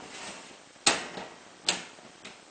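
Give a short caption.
Stainless steel lid and rim toggle clamps of a container mixer bowl being handled.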